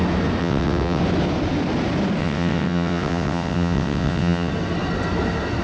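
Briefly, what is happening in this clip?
Amtrak passenger coaches passing: a steady, loud rumble and rush of steel wheels rolling on the rails.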